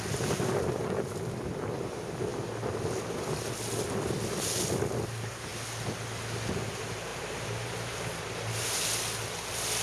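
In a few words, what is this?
wind and water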